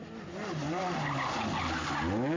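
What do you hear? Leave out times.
Rally cars at full racing pace, among them a Škoda Fabia R5 and a Peugeot 208: the first accelerates hard with quick upshifts, its engine note climbing and dropping back at each change.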